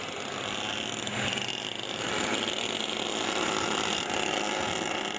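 Racing karts' small engines buzzing at high revs as several karts drive past on the track. The sound swells twice in the first half and fades toward the end.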